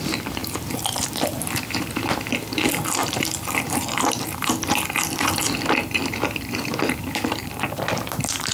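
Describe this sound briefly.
Close-miked chewing and biting of a whole combination pizza with cream-cheese crust, rolled up into one log: a dense, uneven run of short sharp clicks and smacks from the mouth and the bread.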